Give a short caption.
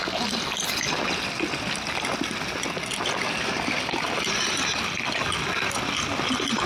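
Footsteps crunching on fine gravel: a quiet, irregular run of soft crunches and clicks.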